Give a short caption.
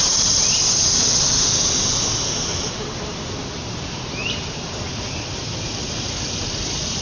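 Outdoor insect chorus.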